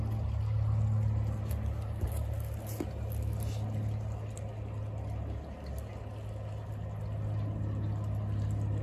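Steady low hum with water trickling and splashing in the pond.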